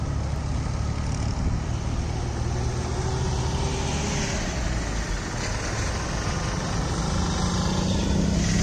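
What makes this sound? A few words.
tractor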